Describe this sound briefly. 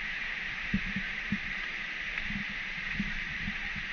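Mountain stream rushing over rocks.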